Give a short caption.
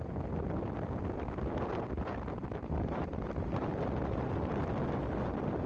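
Strong wind buffeting the microphone in a loud, steady rumble, over shallow waves washing onto the beach.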